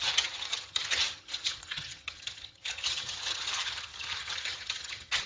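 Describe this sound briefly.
Sheet of baking paper crinkling and rustling as it is folded tightly around a block of laminated pastry dough.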